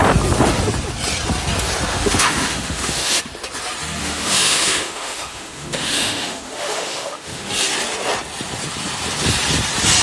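Snow shovels, metal and plastic, scraping and pushing snow across asphalt: a series of rough scrapes, one every second or two, over a low rumble of wind on the microphone.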